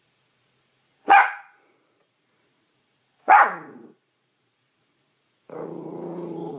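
A maltipoo barking at his reflection in a mirror: two sharp barks about two seconds apart, then a low growl lasting about a second near the end.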